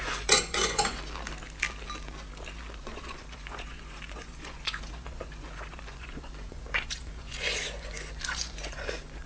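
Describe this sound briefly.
Close-miked biting and chewing of crisp pan-fried dumplings with a lacy fried skirt: scattered crunches and small clicks, over a steady low hum.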